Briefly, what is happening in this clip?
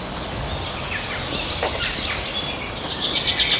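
Several songbirds singing.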